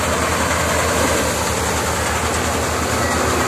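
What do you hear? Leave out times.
Swan Agro paddy thresher running steadily while paddy is fed into it: a continuous mechanical din with an even hiss and a low, regular pulse.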